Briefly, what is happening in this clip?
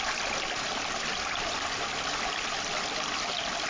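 Running water, like a stream, making a steady, even rush.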